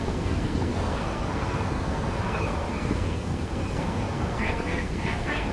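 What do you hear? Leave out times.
Flock of northern lapwings calling in flight: scattered short, thin calls.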